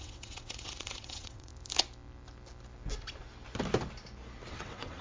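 Plastic VHS clamshell cases being handled and separated: a light rustle, a sharp plastic click about two seconds in, then two soft knocks as the cases are moved, over a low steady hum.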